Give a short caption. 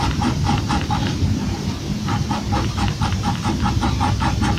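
Graphite pencil scratching on paper in rapid back-and-forth hatching strokes as shading is laid down.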